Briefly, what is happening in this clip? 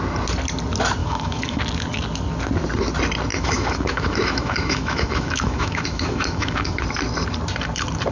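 Close-miked chewing and biting of a soft flour tortilla wrap with a rice-like filling, a dense run of short wet mouth clicks throughout, with a few louder bites now and then.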